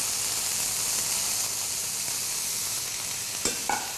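Green asparagus cooking in a non-stick frying pan with olive oil and a splash of white chicken stock, sizzling with a steady hiss: they are cooked in only a little liquid so they do not colour. A few light clicks come near the end.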